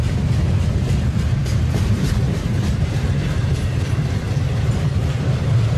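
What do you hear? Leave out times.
Double-stack intermodal well cars rolling past on the main line. The wheels on the rail make a steady heavy rumble, with faint clicking as they pass over rail joints.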